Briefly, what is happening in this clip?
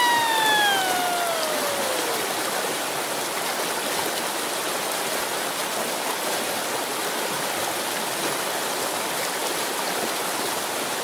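Steady rushing, splashing water, an even wash of noise with no rhythm.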